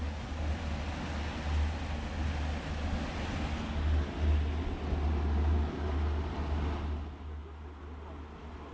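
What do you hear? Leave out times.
A fishing boat underway offshore: gusty wind buffeting the microphone over engine noise and water rushing past the hull.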